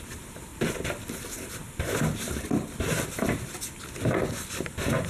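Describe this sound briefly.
The plastic retaining ring of a 2006 Ford F-250's in-tank fuel sending unit being unscrewed by gloved hands.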